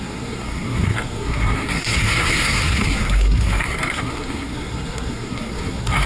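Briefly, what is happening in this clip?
Water sloshing and splashing around a float tube in irregular surges, mixed with handling noise from the rod and spinning reel while a big wels catfish is being fought.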